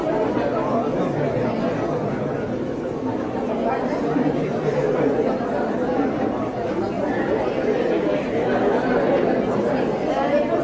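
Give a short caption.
Steady, indistinct chatter of shoppers' voices mixing into a background murmur, with no clear words.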